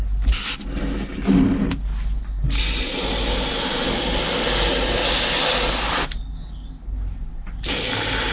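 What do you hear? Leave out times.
Airbrush hissing steadily as it sprays paint, broken by several brief pauses.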